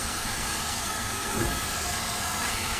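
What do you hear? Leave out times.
Steam locomotive hissing steadily as it eases slowly forward, with a low rumble underneath and no distinct exhaust beats.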